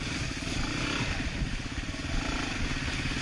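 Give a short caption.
Yamaha WR250R's single-cylinder four-stroke engine running as the dual-sport bike rides a dirt trail.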